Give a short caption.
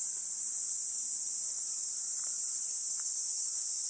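Summer woodland ambience.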